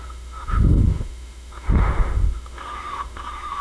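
Handling noise from a small plastic toy phone being turned over in the hand: two muffled, dull bumps about a second apart, with faint rubbing between them.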